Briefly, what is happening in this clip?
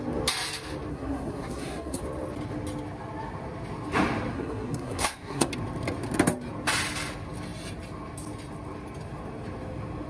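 Power press running with a steady hum while cutting chaff cutter blade blanks from old leaf-spring steel, broken by several sharp metal clanks and bangs of the die striking and steel plates being handled.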